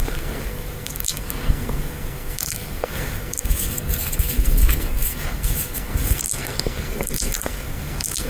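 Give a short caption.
Close-miked ASMR mouth sounds: irregular wet clicks and smacks of the lips and tongue.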